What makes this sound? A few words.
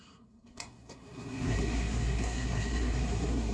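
inducer motor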